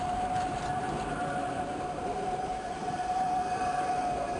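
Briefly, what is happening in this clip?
Train of the Rorschach-Heiden mountain railway running, its electric railcar pushing wagons uphill.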